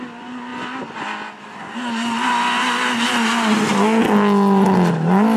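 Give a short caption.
Renault Clio rally car's engine revving hard as it passes close by, its pitch climbing and dipping several times.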